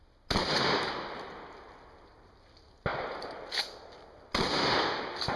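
Remington 870 pump-action shotgun firing three shots, about half a second in, about three seconds in and about four and a half seconds in, each blast trailing off in a long echo. Fainter sharp clicks come between the last shots.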